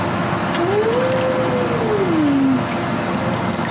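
A baby's voice: one drawn-out coo about two seconds long, rising and then falling in pitch.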